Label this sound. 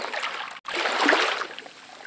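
wading water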